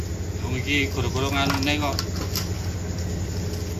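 A steady low engine-like hum runs throughout, with a man's voice talking briefly about a second in.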